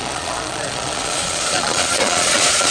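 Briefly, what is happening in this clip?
Shallots, sugar and red wine sizzling steadily as they reduce and caramelise in a stainless steel saucepan.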